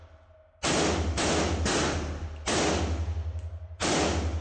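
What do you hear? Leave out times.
Rapid semi-automatic shots from a 7.5-inch-barrel AR pistol in .300 Blackout, about ten in all, echoing in an indoor range.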